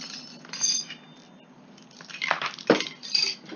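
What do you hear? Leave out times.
Metal clinking: loose steel hand tools and tap parts knocking together as they are handled, several sharp clinks with a bright ring.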